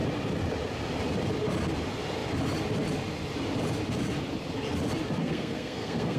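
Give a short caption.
Container wagons of a freight train rolling past close by at speed, their wheels clattering steadily over the rail joints in a continuous rumble.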